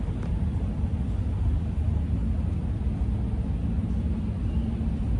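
Steady low background rumble of outdoor ambient noise, with no distinct events standing out.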